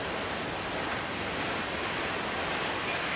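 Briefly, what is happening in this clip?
Steady rumble and wheel noise of a freight train rolling past.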